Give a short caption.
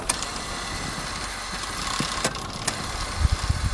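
Electric winch motor whining at a steady pitch that sags slightly as it takes up the load, over a low wind rumble.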